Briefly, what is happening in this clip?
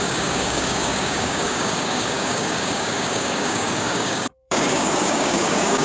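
Steady rushing noise of floodwater and rain.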